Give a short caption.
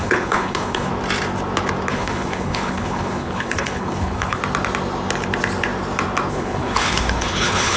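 Hard plastic toys clicking and knocking as they are handled: a toy hair dryer and a yellow plastic toy stove being picked up, set down and turned in the hands.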